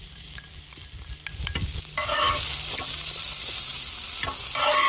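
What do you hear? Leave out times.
Meat, peppers and mushrooms sizzling on a metal griddle pan over wood coals as white sauce is poured on, with a metal spoon ticking and scraping against the pan.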